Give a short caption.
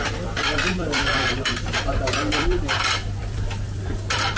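Restaurant kitchen clatter: about a dozen short clinks and knocks of plates and metal utensils at irregular intervals, over a steady low hum and faint background chatter.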